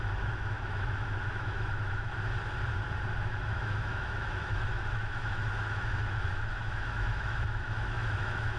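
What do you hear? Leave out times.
Steady road noise of a car driving at speed: a low rumble of wind and engine with a hiss of tyres on asphalt, heard from a camera mounted on the outside of the car.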